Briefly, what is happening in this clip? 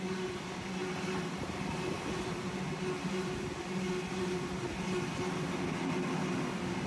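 Double-deck electric suburban train pulling away from the platform. Its traction motors whine upward in pitch as it gathers speed.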